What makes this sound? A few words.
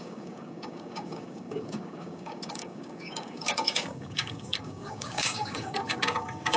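metal tools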